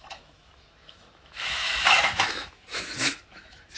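A toy bulldog food bowl going off with two short noisy bursts, one about one and a half seconds in and a shorter one near the three-second mark. It startles the golden retriever eating from it.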